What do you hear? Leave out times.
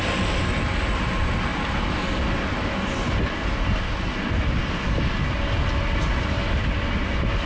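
Road traffic: a steady low rumble.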